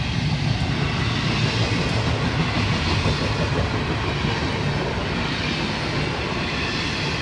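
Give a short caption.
Double-stack intermodal well cars of a Florida East Coast Railway freight train rolling steadily past, their wheels clicking over the rail joints.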